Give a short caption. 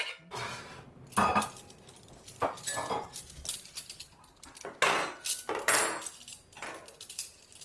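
Plates and cutlery clinking and clattering on a wooden table as it is set for a meal, in many irregular knocks and clinks.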